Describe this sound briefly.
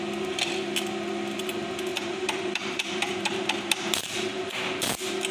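Stick (shielded metal arc) welding: the electrode's arc crackling and hissing steadily as pieces of scrap steel are welded together.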